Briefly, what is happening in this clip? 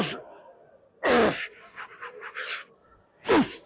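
A man grunting and exhaling hard with each repetition of a heavy cable arm exercise.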